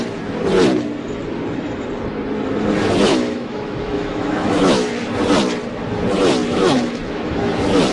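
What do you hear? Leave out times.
NASCAR stock cars' V8 engines running flat out past the track in quick succession, a pack going by one after another, each car's engine note swelling and dropping in pitch as it passes.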